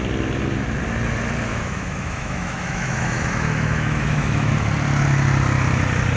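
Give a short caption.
Road traffic: small trucks and motorcycles driving past one after another, each engine and its tyre noise swelling and fading.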